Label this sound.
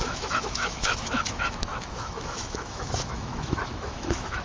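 dog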